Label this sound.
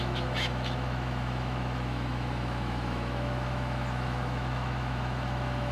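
mini excavator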